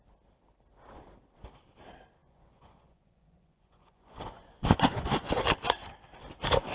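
Close rustling and scraping handling noise on a body-worn camera, gloved hands and jacket working a rod and reel. It starts about halfway in, runs in irregular clicks and scrapes for about three seconds with a short break in the middle, and stops shortly before the end.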